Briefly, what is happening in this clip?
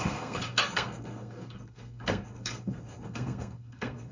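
Scattered light clicks, knocks and scrapes as a motherboard is worked loose inside a steel desktop PC chassis and the case is handled.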